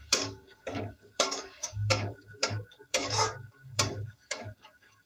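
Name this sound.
spatula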